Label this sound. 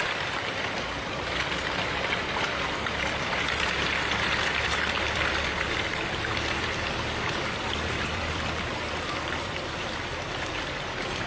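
fish splashing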